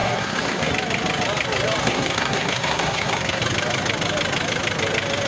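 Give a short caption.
A vehicle engine running steadily, with people talking over it.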